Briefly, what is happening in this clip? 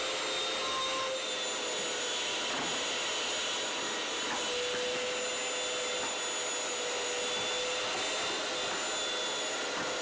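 Canister vacuum cleaner running loud and close, a steady motor whine that wavers slightly in pitch.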